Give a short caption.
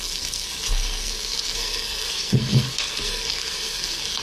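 Shredded carrots, onions and dried apricots sizzling steadily in the stainless-steel inner pot of an Instant Pot, with a few sharp clicks and knocks of a knife and utensils against the pot.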